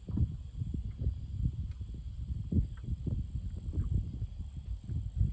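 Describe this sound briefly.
Wind buffeting the microphone on an open fishing boat, a low uneven rumble, with small knocks of water against the hull.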